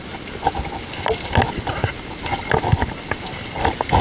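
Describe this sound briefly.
Irregular knocks, taps and rustles of wet canyoning gear being handled while neoprene boots and a wetsuit are taken off.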